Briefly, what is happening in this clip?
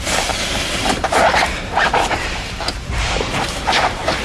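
Old seat-cushion foam being pulled and torn away from the metal seat pan it was glued to, a run of irregular short ripping and scraping strokes.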